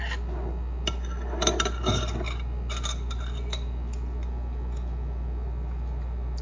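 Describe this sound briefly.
A straw clinking and scraping against a ceramic mug of hot drink as it is stirred, a handful of scattered clicks over a steady low hum.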